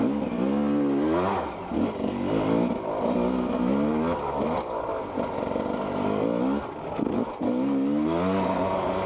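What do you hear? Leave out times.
Enduro dirt bike engine revving up and down again and again as it is ridden.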